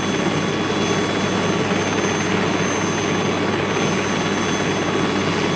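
A Saab JAS 39 Gripen's single jet engine running at power as the fighter rolls along the runway: a steady roar with a faint high whine over it.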